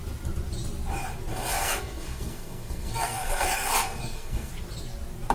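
Two rasping scrapes of about a second each as a steel plate is slid round on a hard surface, then a sharp click near the end as a knife touches the plate.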